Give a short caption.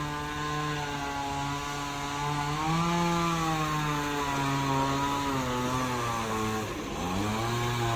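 Chainsaw running and cutting into a log.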